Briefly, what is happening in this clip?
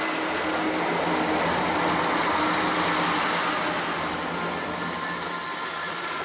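Class 158 diesel multiple unit pulling away, its engines and transmission whining with a pitch that rises slowly as it gathers speed past.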